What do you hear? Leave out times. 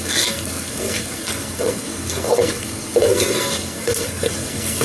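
Sliced onions frying in oil in an aluminium pot as they brown, with a steady sizzle. A spoon stirs them, scraping and knocking against the pot at irregular moments.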